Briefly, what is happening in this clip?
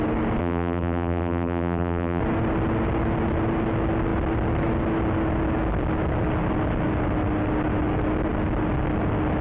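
Snowmobile engine running loudly and steadily at trail speed.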